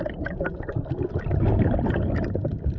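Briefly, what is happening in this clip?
Water gurgling and sloshing around a diver's underwater camera as it rises along a rope and breaks the surface, with many small bubbly clicks.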